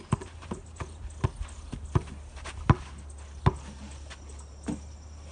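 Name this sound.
basketball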